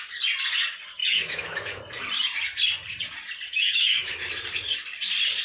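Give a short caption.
A flock of budgerigars chattering and squawking without a break, with wing flaps now and then as birds fly between the perches and the seed bowl.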